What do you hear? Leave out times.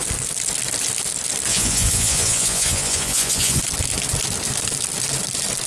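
Wood fire burning in a ground pit, crackling steadily with many small sharp pops over a constant hiss.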